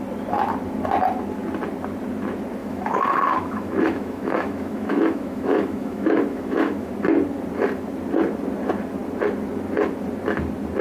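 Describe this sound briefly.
Close-miked chewing of dry clay lumps.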